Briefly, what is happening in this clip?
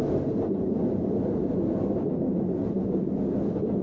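Keihan 9000 series electric train heard from on board: the steady rumble of wheels on rail while running between stations.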